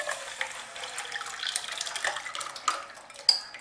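Wet semolina-and-green-pea batter pouring from a glass bowl into a nonstick pan of warm oil, with a soft hiss that fades after about three seconds. A spoon scrapes and clinks against the bowl, with a sharp clink near the end.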